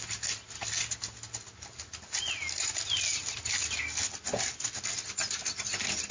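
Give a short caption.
A pot-bellied pig chewing iceberg lettuce and smacking its lips, an uneven run of quick clicks.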